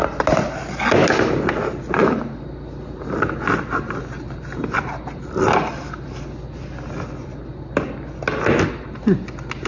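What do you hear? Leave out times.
Hard plastic dumbbell-stand pieces being handled and fitted together.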